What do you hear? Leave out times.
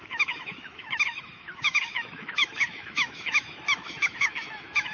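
Flock of Eurasian coots calling: many short, honking calls overlapping in a dense, continuous chorus.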